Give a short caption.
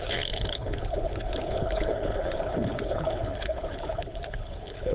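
Muffled sound of water heard through a camera held at and below the sea surface: sloshing and gurgling over a steady low rumble.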